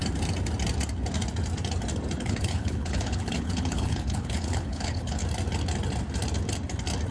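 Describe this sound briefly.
Race engines idling loudly and steadily at a drag strip's starting line, from a no-prep drag pickup truck and a car staged side by side.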